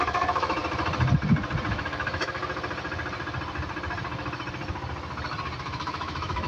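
Single-cylinder diesel engine of a walking power tiller chugging steadily while it churns a flooded paddy field into puddled mud for rice transplanting, with a couple of louder knocks about a second in.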